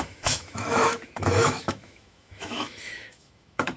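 Metal legs of a Campingaz Bivouac camping stove being handled and fitted into its plastic base: sharp clicks near the start and again near the end, with scraping, rubbing noises in between.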